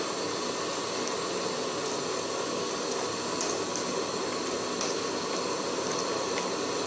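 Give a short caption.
Soup boiling hard in a pot, a steady bubbling.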